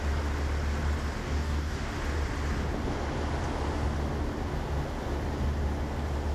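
A small boat's outboard motor running steadily, a low hum with a hiss of wind and water over it.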